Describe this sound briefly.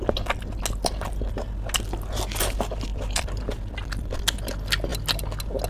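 Pani puri being eaten: the crisp, hollow puri shells are bitten and chewed, making irregular crunching and chewing sounds. A steady low hum runs underneath.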